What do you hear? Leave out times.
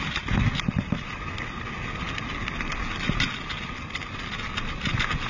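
Mountain bike rolling fast down a dirt trail.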